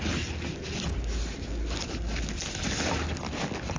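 Rummaging in a canvas backpack: fabric rustling and small items knocking and clicking against each other in scattered short strokes.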